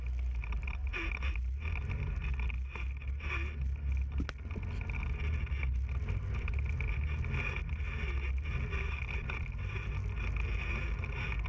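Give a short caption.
Quad bike (ATV) engine running steadily close up as it rides along a rough dirt trail.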